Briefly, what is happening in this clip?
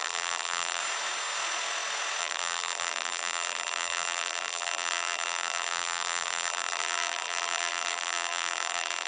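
Electric power drill running at speed with a steady whine as its twist bit grinds into a smartphone's glass screen.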